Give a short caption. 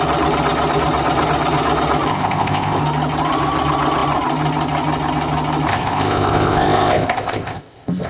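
Bernina sewing machine stitching in two long runs, its motor whine stepping up in pitch as the speed rises.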